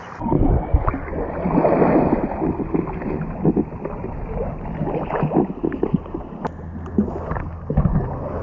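Pool water sloshing and splashing around Asian elephants, picked up by a camera sitting right at the waterline, so it sounds dull and muffled, with irregular bumps and knocks.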